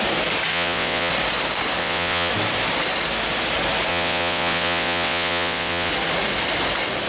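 Sleeve shrink-wrapping machine and roller conveyor of a packaging line running: a steady mechanical hiss and rumble with faint scattered clicks and knocks.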